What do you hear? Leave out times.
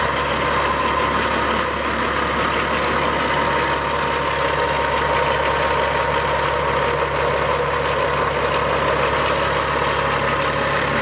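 Peterbilt semi truck's diesel engine idling steadily, heard close up.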